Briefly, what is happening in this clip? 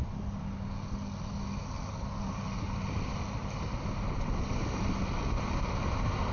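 John Deere tractor running under load as it hauls a full silage trailer past, growing louder as it comes near and easing off again.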